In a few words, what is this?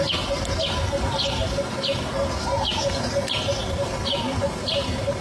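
bird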